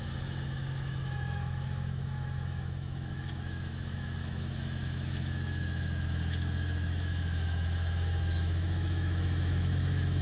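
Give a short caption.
Massey Ferguson 2640 tractor's six-cylinder diesel engine running steadily under load while pulling a land leveler across soil.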